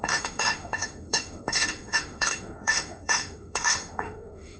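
A spoon clinking and scraping as coarsely ground spices are knocked off a plate into a stainless steel pot, with sharp clinks about twice a second.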